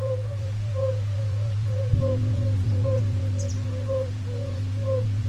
건봉사 Geonbongsa - Fire-bellied toads and Geonbongsa large bell
by chance...it may be that these vocalists are Asian fire-bellied toads
Goseong-gun, Gangwon-do, South Korea, 26 May 2018